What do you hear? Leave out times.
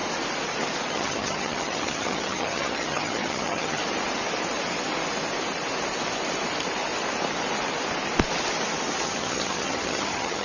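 Steady rain falling, with a few sharp ticks of nearby drops.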